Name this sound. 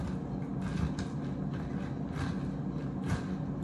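ice stirring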